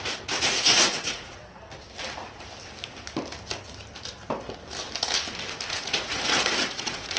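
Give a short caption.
Christmas wrapping paper being torn and crumpled off a gift box, in irregular bursts of ripping and crinkling.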